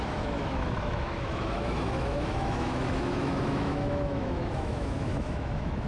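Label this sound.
traffic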